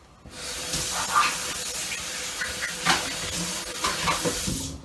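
Prawn omelette sizzling in a lidded frying pan, a steady hiss with small crackles. It starts suddenly about half a second in and cuts off just before the end.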